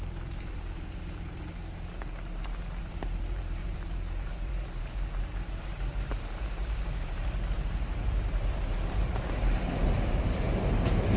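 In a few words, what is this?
rain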